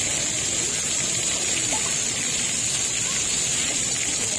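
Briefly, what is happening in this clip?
Splash pad water jets spraying steadily, a continuous hiss of falling water, with children's voices faint in the background.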